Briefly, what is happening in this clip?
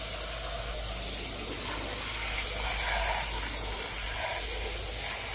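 Water spraying from a hose nozzle onto muddy plastic toy trucks and wet artificial grass, a steady spray without a break.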